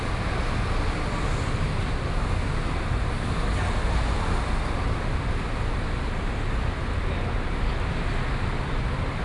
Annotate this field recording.
Community-park, Sitting in the park, Traffic Sound, Motorcycle sound, Binaural recordings, ( Proposal to turn up the volume ), Zoom H4n+ Soundman OKM II